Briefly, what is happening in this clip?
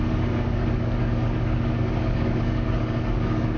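Komatsu D375 bulldozer's diesel engine running steadily and hard under load, heard from inside the cab while push-loading a scraper.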